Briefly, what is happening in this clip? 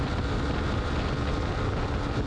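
Yamaha YBR 250's single-cylinder four-stroke engine accelerating hard.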